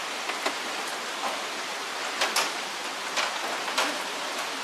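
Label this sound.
ambient noise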